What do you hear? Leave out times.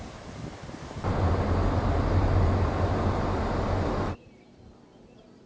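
Wind buffeting the microphone over breaking surf.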